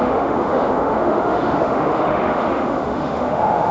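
Airbus EC120B helicopter flying aerobatics: the steady noise of its rotors and turbine engine. A few steady high tones join near the end.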